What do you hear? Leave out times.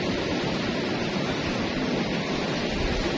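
Heavy sea surf breaking on a rocky shore close by: a loud, steady rushing roar with no let-up.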